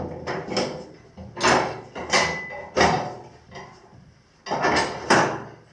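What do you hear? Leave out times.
Metal parts of a jointer's cutterhead assembly being handled and worked loose during disassembly: a string of irregular knocks and clanks, a few with a short metallic ring.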